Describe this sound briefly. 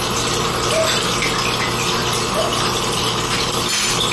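Aquarium filter running: a steady low hum under water trickling and dripping in small, evenly paced drops.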